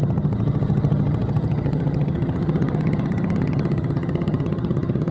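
A motorcycle engine running close by at low speed with a rapid, even putter.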